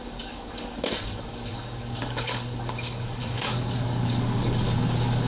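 Wooden colored pencils clicking as they are picked up, knocked together and set down on a table, a few sharp separate clicks over a low steady hum that comes in about half a second in.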